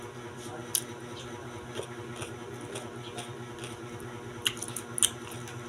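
A few soft clicks and squishy handling sounds as fingers pick at battered quail eggs (kwek-kwek) and cucumber slices on a foil-lined plate, over a faint steady hum.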